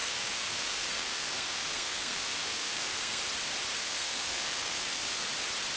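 Steady hiss of a recording's noise floor, with nothing else heard; a brief louder moment comes right at the end.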